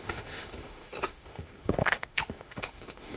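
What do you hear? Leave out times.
Close-miked biting and chewing of potato wedges, with irregular sharp mouth clicks and smacks.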